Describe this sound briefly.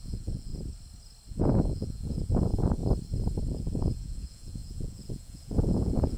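Wind buffeting the microphone in irregular gusts.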